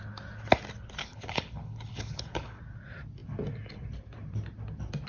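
Light Seer's Tarot cards being handled and shuffled by hand: quiet, scattered snaps and slides of the card stock, the sharpest snap about half a second in, over a faint steady low hum.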